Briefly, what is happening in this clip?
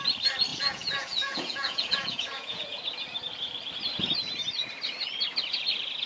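A flock of orange canaries chirping and singing together, with many fast, overlapping trills and rapid repeated notes that never pause.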